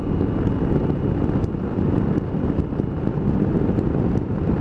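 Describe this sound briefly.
Triumph motorcycle engine running steadily at cruising speed, mixed with wind rushing over the microphone.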